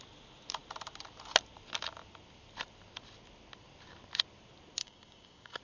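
Irregular sharp clicks and ticks, about eight of them, the loudest about one and a half seconds in, over a faint steady hiss with a thin high whine.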